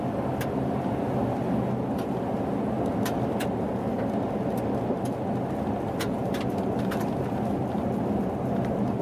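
Car driving on a gravel road, heard from inside the cab: a steady rumble of tyres on gravel and the engine running at cruising speed, with scattered sharp ticks of stones kicked up against the car.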